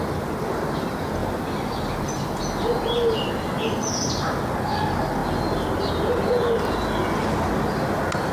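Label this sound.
dove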